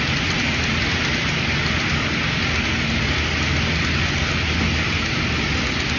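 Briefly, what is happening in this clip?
HO scale model train rolling by: the metal wheels of a long string of hopper cars running on the track, making a steady, even hiss-like rumble.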